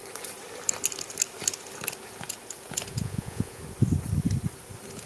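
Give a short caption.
Goats eating a fir Christmas tree: clusters of crisp clicks and snaps as needles and twigs are bitten off, with dull low rustling as the branches are tugged and shaken.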